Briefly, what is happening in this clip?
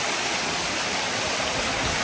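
Fountain jets splashing into marble basins.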